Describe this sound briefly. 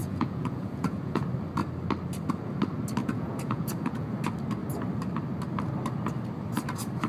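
Tennis balls bouncing on a hard court and being struck by a racquet: a run of sharp, irregular pops throughout.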